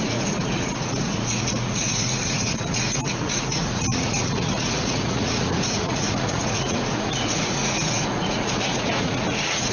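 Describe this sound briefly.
Aerosol can of foam cleaner hissing as it sprays onto whitewall tire sidewalls, in long bursts with a short break.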